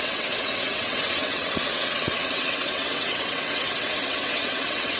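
Chicken pieces and garlic sizzling steadily in hot oil in a nonstick pot, a constant even hiss that cuts off abruptly near the end.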